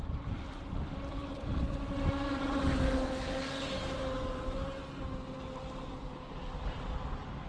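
UDIRC Arrow RC speedboat's electric motor whining at speed as the boat passes close by, loudest about two and a half seconds in and fading as it runs off. Wind rumbles on the microphone underneath.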